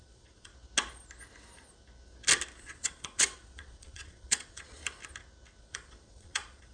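Lock picks working in a Medeco lock cylinder: a hook pick and tension wrench make irregular sharp metallic clicks and ticks, the loudest about two seconds in, with faint high scraping as the pick slides along the pins.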